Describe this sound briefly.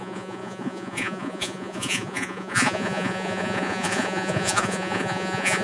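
Brown eggshells cracking as eggs are knocked against each other over a stainless steel bowl.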